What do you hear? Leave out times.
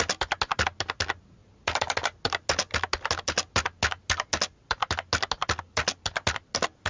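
Black Sharpie marker strokes on paper, sped up into a rapid, irregular run of clicks and scratches in bursts with short pauses.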